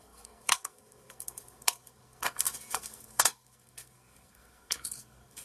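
About ten sharp, irregular clinks and taps as a small clay flowerpot and a metal hand tool are handled and knocked against a stone bench, bunched around the middle and again near the end.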